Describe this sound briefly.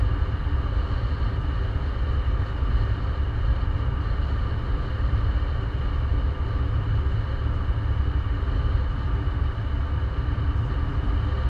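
Steady running noise of a vehicle travelling along a paved road, picked up by a camera mounted on it.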